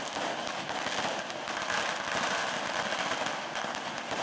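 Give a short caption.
Strings of firecrackers going off in a dense, continuous crackle of rapid bangs.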